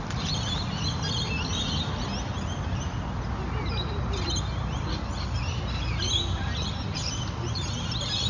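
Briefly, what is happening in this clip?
Small birds chirping, many short calls scattered throughout, over a steady low background rumble.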